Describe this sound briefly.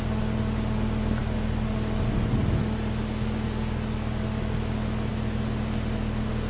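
Steady hiss with a low mains hum from an old recording's background noise.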